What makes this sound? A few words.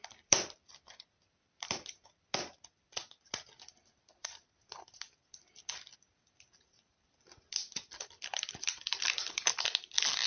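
candy wrapper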